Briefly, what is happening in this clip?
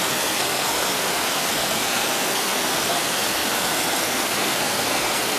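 Waterfall pouring over stepped dark rock into a plunge pool: a steady, loud rush of falling water.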